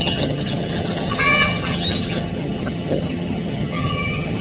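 Chickens making several short calls over a steady low hum.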